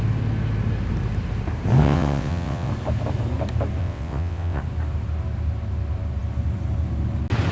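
Holden Commodore SS V's V8 engine rumbling at low speed as it drives out, with a short rev about one and a half seconds in.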